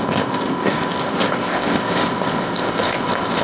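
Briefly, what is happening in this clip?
Sticky red putty slime being pushed and squished into its plastic pot by hand, giving faint irregular wet clicks and crackles.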